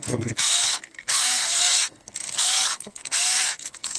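Cordless electric screwdriver running in four short bursts, backing self-tapping screws out of an e-bike motor controller's aluminium case.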